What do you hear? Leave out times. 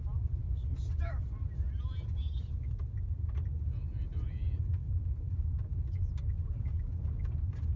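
Steady low rumble of a vehicle driving, heard from inside the cabin, with faint voices now and then over it.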